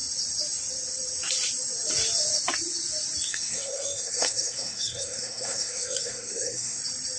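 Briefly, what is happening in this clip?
Dense, steady chorus of crickets and other insects, a high shrill pulsing with no pause.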